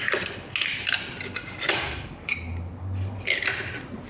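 Steel pick or screwdriver clicking and scraping against the remains of an old pressed-in cylinder liner as it is pried out of the G6EA V6 engine block, a string of irregular sharp clicks.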